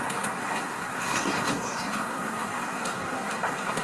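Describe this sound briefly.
Red squirrel scrabbling on a hanging coconut-shell feeder and its rope: a few light clicks and scratches.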